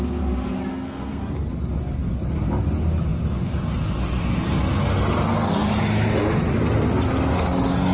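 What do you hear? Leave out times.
Nissan Pulsar race car engines.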